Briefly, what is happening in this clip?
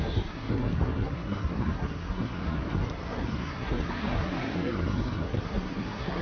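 Wind buffeting an action camera's microphone during a walk: an uneven low rumble throughout, with a faint steady hum underneath.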